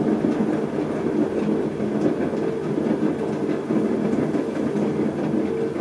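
Electric potter's wheel running steadily, its motor giving a hum of several steady tones, while wet hands collar in the spinning clay cylinder of a mug.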